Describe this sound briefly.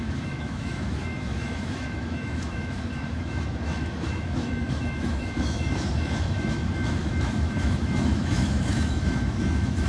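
Freight cars of a CSX mixed freight train rolling past.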